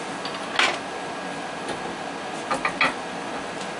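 Hard knock about half a second in, then a quick run of three clicks and knocks around two and a half seconds in: the metal spindle of a 6040 CNC router being handled and seated into its spindle clamp.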